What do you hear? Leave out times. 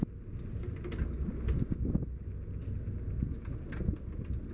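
Wind buffeting the microphone on an open boat: a heavy, steady low rumble with scattered crackles and knocks.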